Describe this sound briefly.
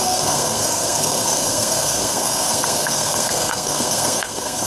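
Thick béchamel sauce with chicken pieces simmering in a pan: a steady bubbling hiss, broken by several sharp pops as thick bubbles burst.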